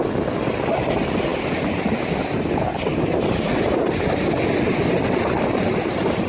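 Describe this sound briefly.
Surf washing on the beach with wind buffeting the microphone, a steady unbroken noise.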